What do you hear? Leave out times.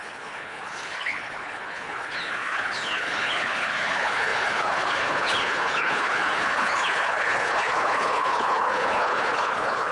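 Common myna calling: a string of short, high, sliding chirps and whistles.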